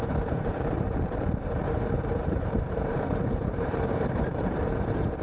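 A vehicle running steadily on the move: constant engine and road rumble with a faint steady hum.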